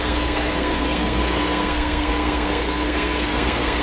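Steady hiss-like noise with a faint, even hum tone underneath, unchanging throughout.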